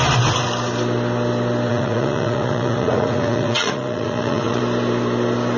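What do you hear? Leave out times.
Jack industrial overlock (interlock) sewing machine humming steadily while switched on.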